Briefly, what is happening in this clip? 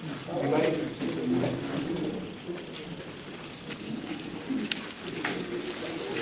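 Low, indistinct murmur of voices in a meeting room, with scattered small ticks and taps of paper and pens as people mark paper ballots.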